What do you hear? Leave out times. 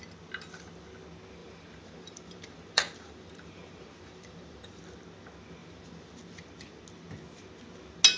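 A spoon clinking sharply against a ceramic plate and a steel bowl as salad is served onto the plate.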